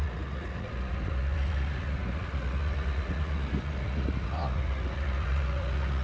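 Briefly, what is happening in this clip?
Four-wheel drive vehicle crawling slowly along a soft sand track: a steady low engine and drivetrain rumble, heard from a camera mounted on the body beside the front wheel.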